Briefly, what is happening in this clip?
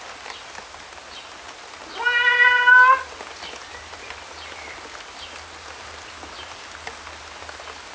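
A tomcat meowing miserably.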